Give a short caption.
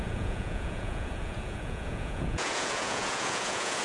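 Heavy storm surf crashing against a seawall and rocky shore, with wind buffeting the microphone. The sound changes abruptly several times as the shots change.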